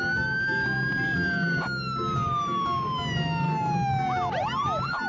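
Police water cannon truck's siren wailing: one long sweep that rises quickly and then falls slowly for several seconds. About four seconds in, a fast yelping warble starts together with a new rising wail.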